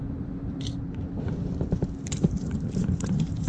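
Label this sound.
leaves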